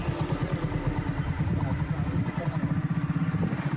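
Motorcycle engine running close by, a rapid, even low beat.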